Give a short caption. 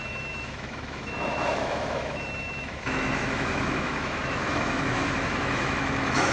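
Dump truck reversing.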